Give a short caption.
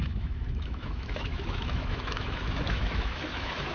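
Small sea waves washing and splashing over breakwater rocks, with wind buffeting the microphone.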